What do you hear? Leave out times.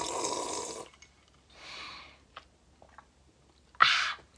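A person sipping water from a mug, with swallowing and small mouth clicks.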